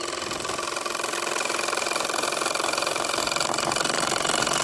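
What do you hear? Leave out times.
1950s Jean Comby UNIS toy stationary steam engine running steadily under steam, its boiler fired by a gas burner.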